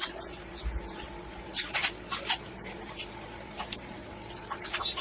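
Pencil scratching on drawing paper in short, irregular strokes, a few a second.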